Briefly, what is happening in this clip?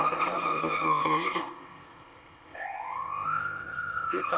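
Car tyres screeching as the car slides sideways around a street corner.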